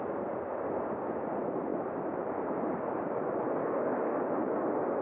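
Distant jet noise from a Boeing E-3A AWACS's four turbofan engines: a steady rushing sound growing slowly louder as the aircraft comes nearer.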